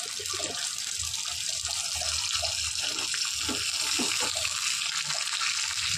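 Ginger-garlic paste, dried red chillies and curry leaves sizzling in hot oil in a small aluminium tempering (tadka) pan: a steady frying hiss with scattered crackles that slowly gets louder.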